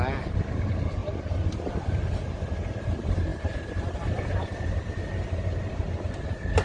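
Diesel engines of fishing boats running in the harbour with a steady low rumble, a faint thin steady tone above it through the middle, and one sharp knock about six and a half seconds in.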